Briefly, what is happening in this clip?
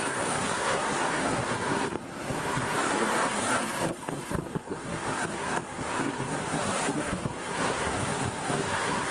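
Loud, uneven road traffic noise heard from a moving bicycle: car and van engines and tyres on the street, with a few brief dips in level.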